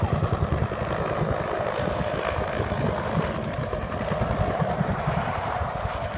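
Bell AH-1 Cobra helicopter passing low, its two-blade main rotor beating fast at about ten beats a second. The beat softens into a steadier rotor-and-engine drone as it moves away, and fades near the end.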